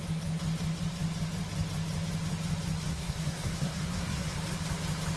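Rebuilt Ford flathead V8 with a dual-carburetor setup idling steadily.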